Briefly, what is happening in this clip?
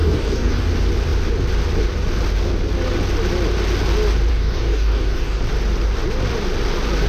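Steady cabin noise of a car driving through heavy rain: rain on the roof and windscreen and tyres on the flooded road, over a strong low rumble.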